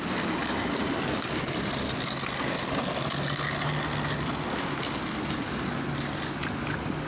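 Wheels of a small homemade wooden go-kart rolling over a concrete sidewalk: a steady rumble, with several sharp clicks in the first half as the wheels run over the joints between the slabs.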